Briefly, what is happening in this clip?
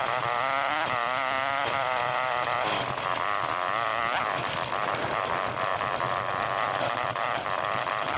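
Off-road motorcycle engine and riding noise sped up fivefold, so the engine becomes a high, warbling buzz that keeps rising and falling in pitch.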